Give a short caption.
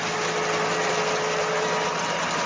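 Deutz-Fahr farm tractors' diesel engines running under load, with the sound changing abruptly a few times.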